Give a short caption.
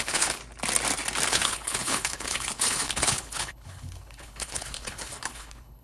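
Plastic instant-ramen packaging crinkling and tearing in two bouts, each full of sharp crackles.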